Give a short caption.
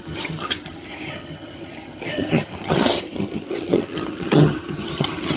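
Snow being brushed and scraped off a car's windshield and side window in short strokes.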